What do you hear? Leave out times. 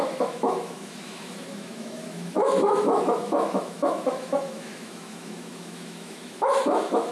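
Sleeping Shih Tzu barking in its sleep while dreaming.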